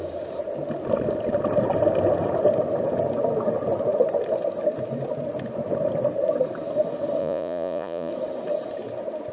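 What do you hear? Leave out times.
Underwater ambience of a dive.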